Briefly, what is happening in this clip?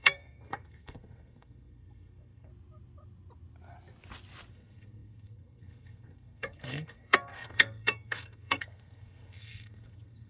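Socket ratchet clicking in quick runs as it backs out the 10 mm bolts holding a mower deck's belt-guard bracket, with short pauses between runs.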